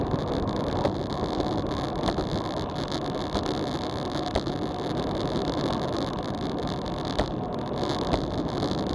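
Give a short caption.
Steady rush of wind over a bike-mounted action camera's microphone on a fast road-bike descent at about 40 km/h, mixed with tyre and road noise and scattered small clicks.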